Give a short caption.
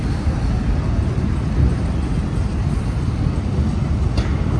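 City street traffic: a steady rumble of road vehicles.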